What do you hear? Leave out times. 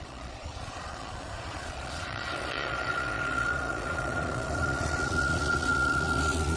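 BNSF diesel freight locomotives working hard up the grade, their engine drone and a high steady whine growing louder as the units approach and pass close by. Wind buffets the microphone throughout.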